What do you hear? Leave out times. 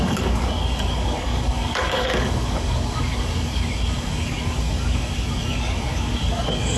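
Plastic containers handled.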